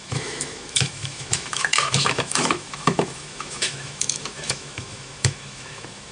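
Small clicks and taps of an iPhone 5s being handled and a Lightning cable plugged into its port: a run of quick clicks in the first half, then one sharp click a second before the end.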